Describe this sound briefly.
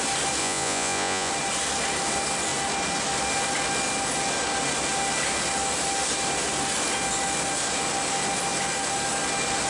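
Conveyors and packing machinery of an industrial bread line running: a loud, steady mechanical din with a constant whine through it.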